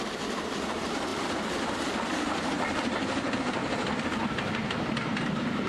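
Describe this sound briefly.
A train running along the track, wheels clicking over the rail joints, growing steadily louder as it comes closer.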